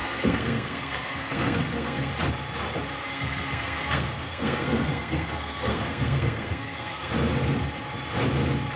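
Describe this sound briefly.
Milwaukee M12 cordless drain snake spinning a bulb-head cable down a clogged bathtub drain.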